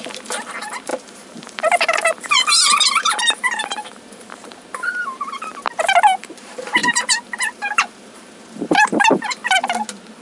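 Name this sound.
child voice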